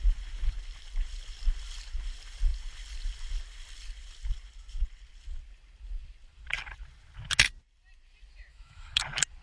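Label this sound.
footsteps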